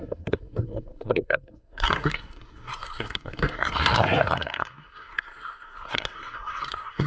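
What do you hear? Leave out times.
Lake water sloshing, splashing and gurgling around a freediver as he swims at the surface and dives under, in irregular loud bursts over a low rumble.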